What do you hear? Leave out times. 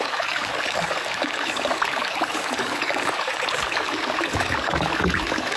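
A small forest stream running steadily.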